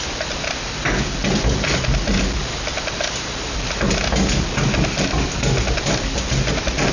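Irregular sharp taps and clicks of a cat's paws and claws on a glass tabletop, several a second, starting about a second in.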